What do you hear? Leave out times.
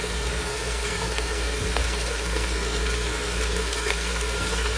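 Chuck roast and onions sizzling steadily in an Instant Pot's stainless inner pot on sauté mode, with bouillon liquid being spooned over the meat.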